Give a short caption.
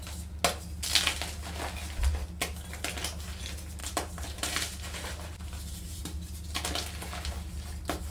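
Blocks of gym chalk crushed and crumbled by hand.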